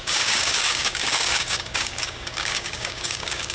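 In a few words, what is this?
aluminium foil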